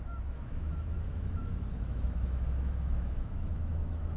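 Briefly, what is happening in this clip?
Low, steady outdoor rumble.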